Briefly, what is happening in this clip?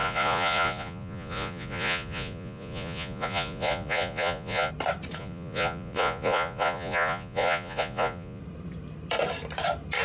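Chopped green onions stirred in oil in a nonstick frying pan: a spatula knocks and scrapes against the pan in quick runs of clicks.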